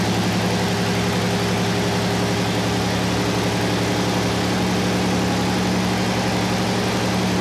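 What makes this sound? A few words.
engine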